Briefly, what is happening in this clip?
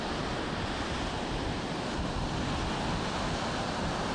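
Surf breaking on a sandy beach, a steady wash of waves, with wind buffeting the microphone.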